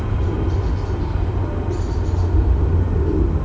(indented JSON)
{
  "title": "Rain, trains, clangy bells, autumn robin, ravens, stream from the Schöneberger Südgelände nature reserve, Berlin, Germany - Distant Sunday bells, a train briefly sings, a plane and human voices",
  "date": "2021-11-28 09:25:00",
  "description": "Distant Sunday bells add to the background. But it is now a little busier on this beautiful morning. Trains still pass, a plane roars above and the first voices of human voices of the day are heard.",
  "latitude": "52.46",
  "longitude": "13.36",
  "altitude": "45",
  "timezone": "Europe/Berlin"
}